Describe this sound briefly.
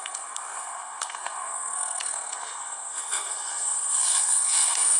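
A thin, steady high-pitched insect trill throughout, broken by a few sharp clicks.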